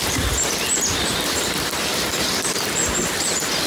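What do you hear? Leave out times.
Steady rain falling in the forest as an even hiss.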